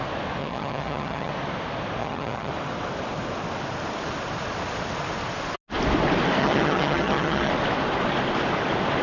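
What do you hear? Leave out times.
Steady rushing water, a continuous even roar in three stretches split by two abrupt momentary dropouts.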